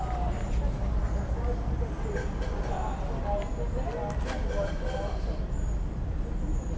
cologne, street café, traffic
café am roemerpark, sitting outside. traffic, laughter, café atmosphere inside/outside. recorded june 4, 2008. - project: "hasenbrot - a private sound diary"
Cologne, Germany